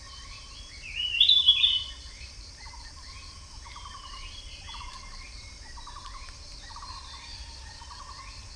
顏氏牧場, 埔里鎮桃米里 - Bird sounds
Bird sounds
Binaural recordings
Sony PCM D100+ Soundman OKM II
Puli Township, 水上巷28號, 28 April